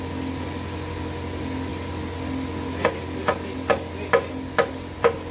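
Steady workshop hum. From a little past halfway, a series of sharp, evenly spaced clicks starts, about two a second, as a hand tool works at the cylinder head of a partly dismantled engine.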